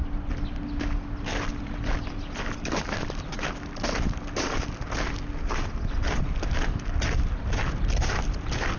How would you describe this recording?
Escaping all the people and noise, go for a walk by yourself and enjoy the voice of the nature and of cause: new beers being delivered!